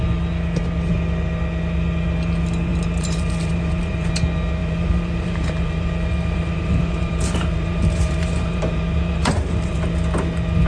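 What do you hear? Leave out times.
Tow truck engine idling steadily.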